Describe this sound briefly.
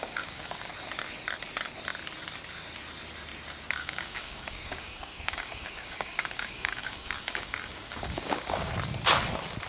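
Fat-capped aerosol spray paint can hissing in long, near-continuous bursts, with many fine clicks in the hiss.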